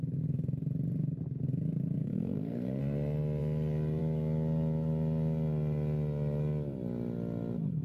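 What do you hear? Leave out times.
Small motorcycle engine running at low revs.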